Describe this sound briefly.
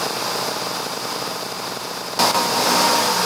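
Mountain bike rolling over a dirt singletrack, with wind rushing over the camera's microphone: a steady rushing noise that jumps sharply in level several times.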